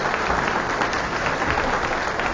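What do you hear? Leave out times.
Concert hall audience applauding.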